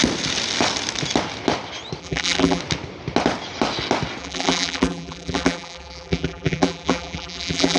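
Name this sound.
fireworks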